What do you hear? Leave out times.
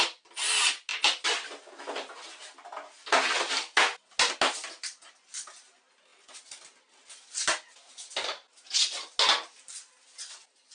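Short, irregular scraping strokes on wood.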